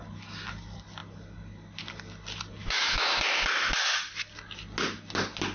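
Handling noise from a plastic toy axe turned and tapped in the hands. About two and a half seconds in comes a second-long burst of rubbing and rustling with several sharp clicks, then three more separate clicks, over a steady low hum.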